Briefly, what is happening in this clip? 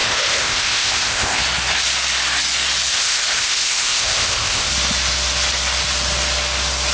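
Cleaning machinery in turn. First a fire engine runs with a deep rumble under the hiss of water spraying.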